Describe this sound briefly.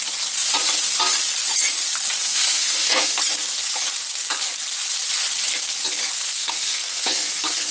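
Fried rice sizzling in a steel wok as a metal spatula stir-fries it, with frequent irregular clinks and scrapes of the spatula against the pan.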